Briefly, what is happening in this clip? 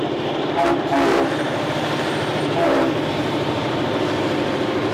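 EMD JT26C-2SS diesel-electric freight locomotives running under load past the line with their wagons rolling behind, the two-stroke diesels giving a steady low drone.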